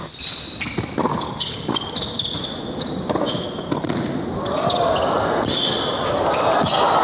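Indoor hard-court tennis rally: racquets striking the ball back and forth, with shoes squeaking on the court. The crowd noise swells from about halfway through as the point goes on.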